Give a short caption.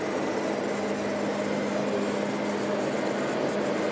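Radio-controlled scale model trucks driving: a steady mechanical running noise with a constant low hum.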